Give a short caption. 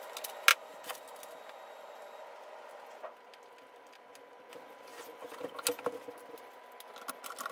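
Sharp clicks and light rattling of an electric standing desk's plastic cable connectors and control box being handled and plugged in.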